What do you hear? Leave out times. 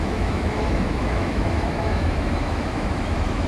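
Steady road traffic with a continuous low rumble and no distinct events.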